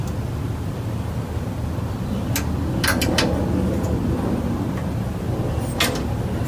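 A few faint, sharp metallic clicks of a small wrench on the Predator 212 Hemi's rocker adjuster as its 9mm lock nut is snugged down to hold the exhaust valve lash just set with a feeler gauge, over a low steady hum.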